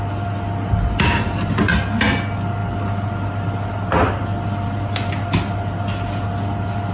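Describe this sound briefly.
Kitchen handling noises.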